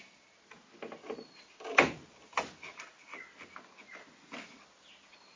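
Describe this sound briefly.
Stainless steel window trim being pressed and clipped by hand onto the rear window frame of a car: a series of irregular clicks and knocks.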